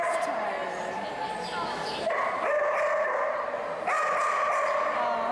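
Dogs barking and yipping, the calls echoing and running together in a large indoor arena.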